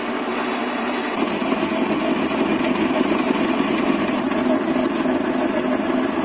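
TV-7M school lathe running while a boring bar cuts a sheet-metal washer held in its chuck: a steady machining noise. It grows a little louder about a second in and cuts off suddenly near the end.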